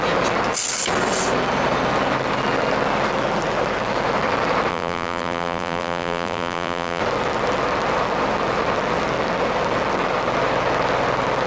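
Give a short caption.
Steady road and running noise inside the cab of a Scania R450 truck on the move, heard as an even hiss.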